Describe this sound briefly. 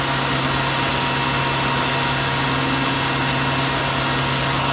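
Heavy rotator tow truck's engine running steadily.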